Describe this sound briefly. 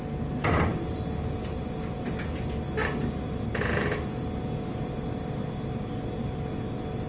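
Someone handling kitchen cupboards.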